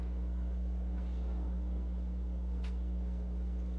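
Steady low hum with no speech, with a faint breath about a second in and a short click about two and a half seconds in.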